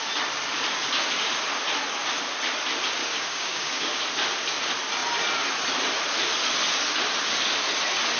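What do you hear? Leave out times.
Steady hiss of rain, with faint scattered patter of drops.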